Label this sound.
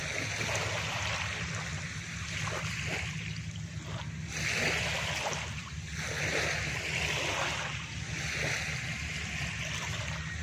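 ocean waves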